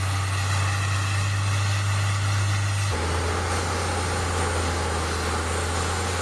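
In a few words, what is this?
wood grinder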